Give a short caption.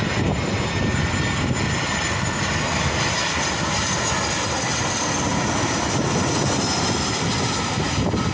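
Jet engines of an Airbus A320-family airliner on approach and landing: a steady rumble under several high whining tones.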